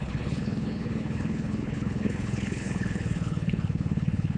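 A small engine running with a fast, even low pulse, growing louder about half a second in and loudest near the end. Under it, a heavy knife crunches through a yellowfin tuna's head.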